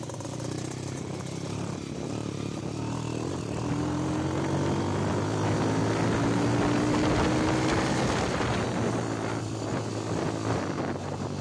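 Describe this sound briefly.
Underbone motorcycle engine running under way, with a steady stack of engine tones.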